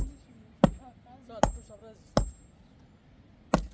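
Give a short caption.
A metal digging bar pounding soil and stones around the base of a forked wooden post, tamping it firm in its hole.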